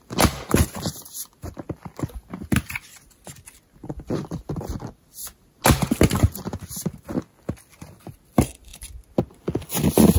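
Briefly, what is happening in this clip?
Axe splitting firewood on a chopping block.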